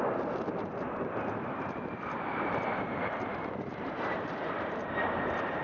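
Four jet engines of the Boeing 747 Shuttle Carrier Aircraft making a steady rush of noise as it flies low past, with a faint whine sliding slowly down in pitch.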